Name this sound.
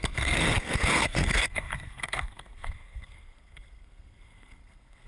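camera rubbing snow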